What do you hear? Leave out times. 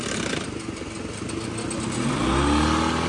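Mercury 25 hp outboard motor on an aluminium boat idling.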